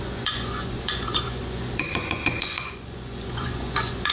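Metal fork clinking against a glass bowl while thick sour cream is knocked off it. There are a few scattered clinks, then a quick run of about six in under a second, two seconds in, and a few more near the end.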